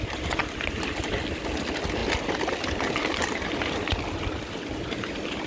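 Mountain bike rolling over a rough gravel track: a steady tyre rumble with scattered clicks and rattles from the bike, and one sharper knock about three and a half seconds in.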